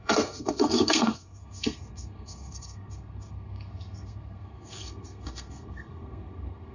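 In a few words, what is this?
kitchen appliance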